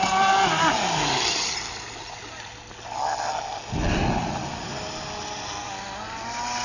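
Electric RC speedboat running on 6S LiPo batteries at speed, its motor whining and changing pitch as it accelerates and turns. A loud, brief low rumble comes about four seconds in.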